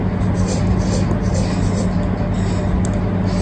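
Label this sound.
stylus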